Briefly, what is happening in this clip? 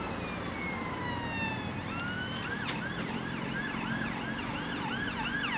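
Emergency vehicle siren approaching through traffic.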